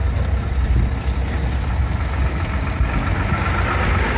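Freight train passing: a steady low rumble that grows a little brighter near the end.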